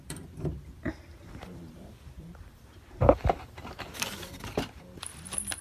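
Handling noises: scattered light clicks, a sharp knock about three seconds in, then a brief crinkle of a cat toy's plastic-and-card blister pack as it is picked up.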